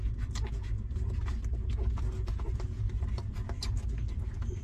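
Newborn puppies suckling at their mother's teats: a quick, irregular run of small clicks and smacks, with a steady low rumble underneath.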